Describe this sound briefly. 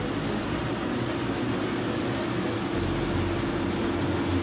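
Claas Lexion 550 combine harvester running steadily while cutting and threshing wheat: an even mechanical drone with a held mid-low tone over a rushing noise.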